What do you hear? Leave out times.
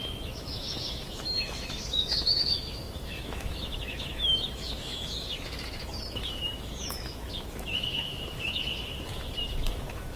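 Small songbirds chirping and trilling in short, repeated phrases over a low, steady outdoor rumble.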